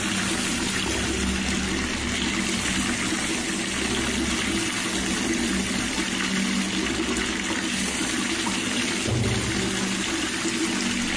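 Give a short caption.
Steady sound of reservoir water against the dam embankment.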